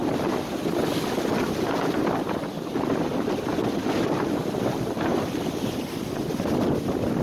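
Gusty wind buffeting the microphone, over surf washing and breaking along the base of a stone breakwater. The noise swells and drops unevenly with the gusts.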